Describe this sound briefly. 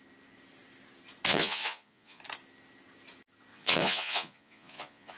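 Die-cast toy cars shot along plastic toy track.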